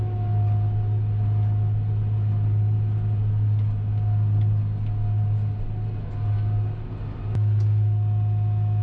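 Tractor engine running steadily under load, heard from inside the cab, with a steady whine over the low drone. The engine note dips briefly near the end, then picks back up with a click.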